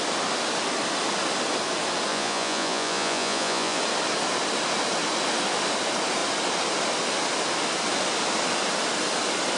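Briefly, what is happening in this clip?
Shirahige Falls: many strands of water pouring down a rock cliff into the river, a steady, even rush.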